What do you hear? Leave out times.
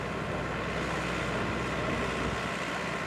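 Small Massey Ferguson tractor's engine running steadily while hitched to the pulling sled.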